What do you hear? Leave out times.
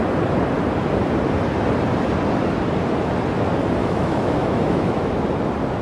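Steady rushing wind noise on the microphone of a camera carried aloft by a flying unmanned aerial vehicle.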